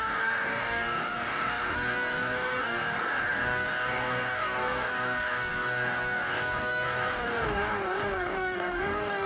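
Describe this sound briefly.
Suzuki GSX-R600 sportbike's inline-four engine at racing revs.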